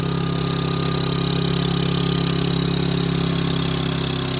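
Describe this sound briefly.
An engine running steadily, with a high steady whine over its hum.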